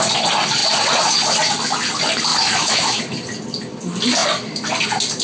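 Water pouring from a plastic toy watering can into a bathtub, a steady splashing stream that fades out about two and a half seconds in, followed by a few small splashes.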